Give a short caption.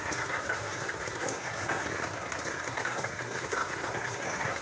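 Steady rain falling, a dense even hiss of drops.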